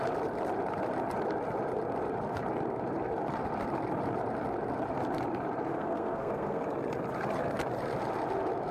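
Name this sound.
cart wheels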